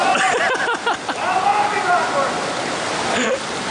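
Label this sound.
rushing water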